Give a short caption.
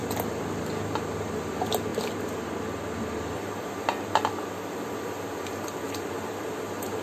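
Pieces of cassava dropped by hand into a pot of boiling water.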